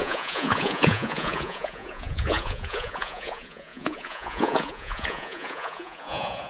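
Creek water running, with irregular knocks, rustles and low thumps from handling close to a body-mounted camera as an angler fights a hooked brown trout on a fly rod.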